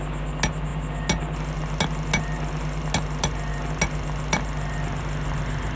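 Intro title sound: a steady low hum under a series of sharp ticks, roughly two a second.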